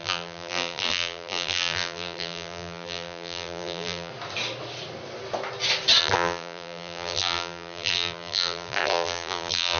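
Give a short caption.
Steel plastering trowel scraping and spreading wet gypsum plaster on a wall in repeated short strokes, with light metallic clinks, as its flat edge smooths the coat level.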